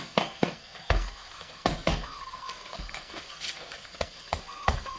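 A broad knife chopping and prying into the thick spiny husk of a Black Thorn durian: about ten sharp knocks at irregular intervals.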